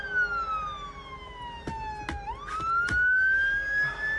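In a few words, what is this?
siren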